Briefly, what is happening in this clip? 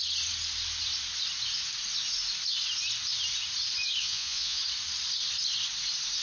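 Many small songbirds chirping and singing, a dense run of short, quick high calls overlapping throughout, over a faint low rumble.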